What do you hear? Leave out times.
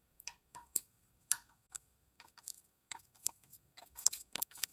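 Socket ratchet clicking in quick runs as 10 mm nuts on the camshaft sprockets are run down. Fewer and more scattered clicks follow.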